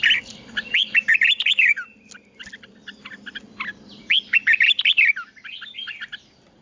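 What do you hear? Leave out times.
Red-whiskered bulbul singing.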